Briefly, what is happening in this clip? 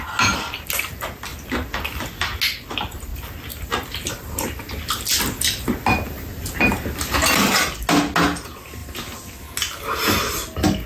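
Close-up eating sounds: spoons and chopsticks clinking and scraping against bowls and a frying pan, with chewing and mouth noises, irregular throughout.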